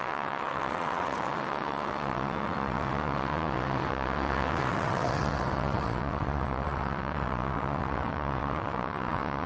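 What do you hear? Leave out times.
Steady road traffic on a busy city street.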